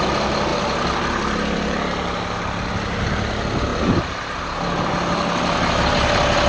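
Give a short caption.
Caterpillar C7 inline-six diesel in a Freightliner M2 truck idling steadily.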